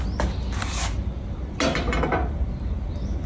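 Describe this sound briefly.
A cat eating crisp fried fish heads and rice from a plastic bowl: a run of short clicks and crunches of chewing.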